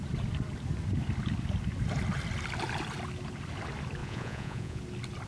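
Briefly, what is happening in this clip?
Small waves washing onto a sandy beach.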